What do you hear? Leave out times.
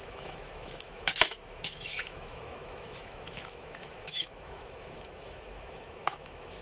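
Metal ladle knocking and scraping against an aluminium wok while stirring chunks of squash.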